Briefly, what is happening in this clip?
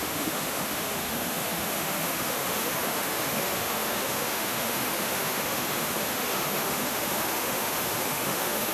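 Waterfall cascading down a sloping rock face, a steady rush of water.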